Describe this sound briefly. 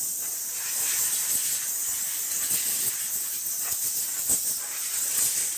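Compressed nitrogen hissing from a hose nozzle, blown into an amplifier's chassis and circuit boards to dry out the water left from washing them.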